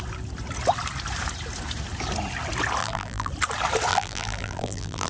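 Water trickling and splashing irregularly as a wet gill net is handled in the water and fish are worked free of its mesh.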